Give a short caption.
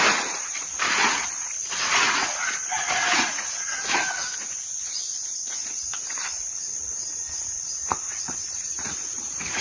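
Insects calling in a steady high drone.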